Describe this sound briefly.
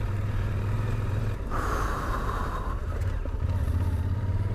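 Yamaha Super Ténéré adventure motorcycle under way on a dirt track. Its parallel-twin engine runs steadily, and the engine note shifts a few times with throttle and gear changes.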